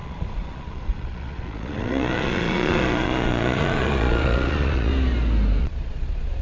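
2013 Range Rover's engine revving as it drives through soft sand, the pitch climbing and then easing back down. It comes in about one and a half seconds in and cuts off abruptly about five and a half seconds in.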